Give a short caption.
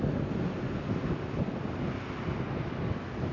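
Riding a scooter in traffic.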